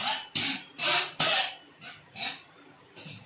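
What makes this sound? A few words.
spoon on sieve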